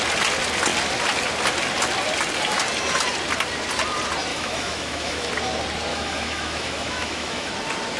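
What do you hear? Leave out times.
Ballpark crowd at a baseball game: a steady hum of crowd chatter with scattered shouts and clapping.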